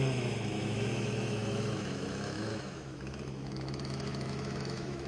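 Boat motor running with a steady low hum, its pitch dropping slightly about three seconds in.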